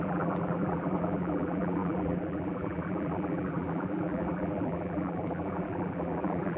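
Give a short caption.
Boeing 737-700 airliner's CFM56 jet engines running during the landing roll on the runway: a loud, steady rushing noise with a low hum underneath.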